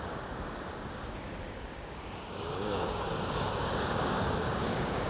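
Ocean surf: waves washing up the beach, swelling louder about three seconds in as a wave breaks close by.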